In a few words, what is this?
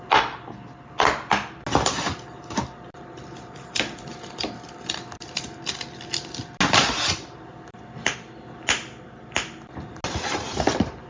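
fidget toy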